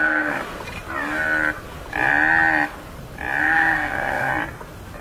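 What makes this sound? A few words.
tamaraw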